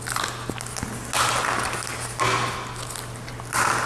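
A deck of oracle cards being shuffled by hand: three sharp bursts of card flutter, each trailing off over about half a second, with lighter rustling of cards between them.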